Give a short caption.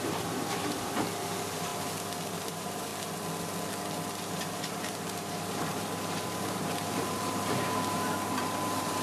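Steaks sizzling on a hot griddle and char grill, with occasional clicks of metal tongs against the grate. A steady mechanical hum runs underneath.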